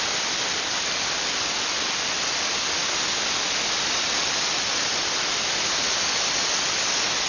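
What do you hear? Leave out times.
Dry-ice blasting gun hissing steadily as compressed air drives dry-ice pellets onto an engine, a loud, even hiss with no breaks.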